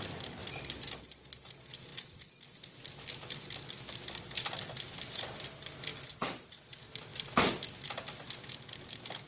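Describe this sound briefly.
A heavy cleaver chopping roast chicken on a wooden stump chopping block.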